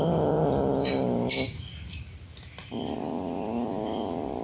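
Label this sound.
cat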